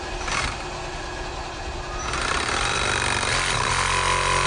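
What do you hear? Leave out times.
Reciprocating saw cutting into the plastic body of a small lawn mower fuel pump.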